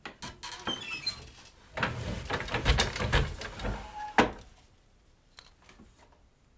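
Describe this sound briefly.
Wooden floor loom being worked to weave twill: scattered wooden knocks and clicks.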